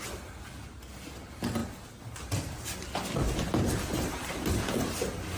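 Brazilian jiu-jitsu grappling on a foam mat: bodies, hands and feet thudding and scuffing on the mat, with gi cloth rustling. A run of dull thumps starts about one and a half seconds in, the loudest about three and a half seconds in.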